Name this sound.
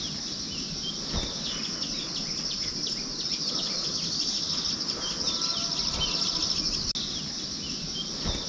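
insects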